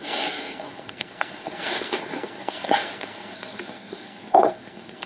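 Handling noises while measuring metal pipes with a folding ruler: soft rustling and small clicks, with one sharp knock about four seconds in.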